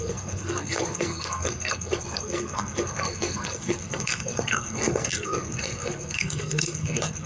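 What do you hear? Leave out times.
Close-miked chewing of a soft, syrupy kala gulab jamun, with many small irregular mouth clicks and lip smacks.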